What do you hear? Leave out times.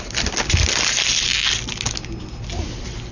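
Foil trading-card pack wrappers crinkling and tearing as packs are ripped open by hand, in busy bursts with quieter pauses between.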